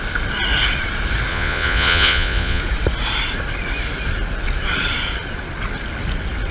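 Surf and water rushing around a sit-on-top kayak as it is paddled out through breaking waves, with a paddle splash coming about every second and a half. A low wind rumble sits on the microphone, and there is a single sharp click about two and a half seconds in.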